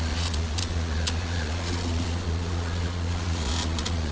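Sailboat's auxiliary engine running steadily under way, a constant low drone while motor-sailing into a choppy headwind.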